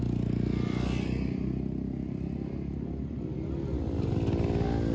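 Motorcycle engine running as the bike rides off. The engine pitch rises about three and a half seconds in as it accelerates.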